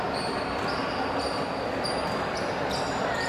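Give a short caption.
Indoor basketball game: a ball bouncing on the hardwood court and many short, high sneaker squeaks, over a steady din of spectators echoing in a large hall.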